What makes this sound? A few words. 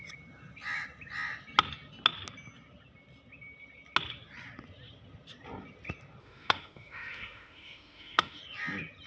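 hoof trimming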